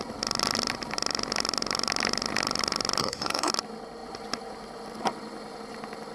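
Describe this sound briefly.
Motorcycle riding at speed, its engine mixed with wind noise on a bike-mounted microphone. The bike slows and the noise turns uneven and bursty.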